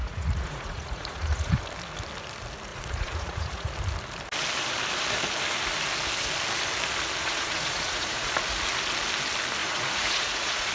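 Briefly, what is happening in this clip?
Batter-coated slipper lobster pieces deep-frying in hot oil.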